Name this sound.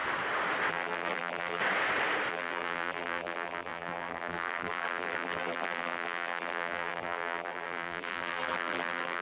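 ocean waves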